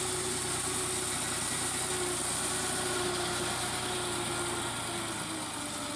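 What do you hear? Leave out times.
Deutz D5006 tractor's air-cooled three-cylinder diesel engine running while pulling a round straw baler.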